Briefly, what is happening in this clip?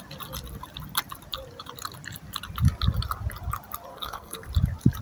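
A dog chewing and crunching food.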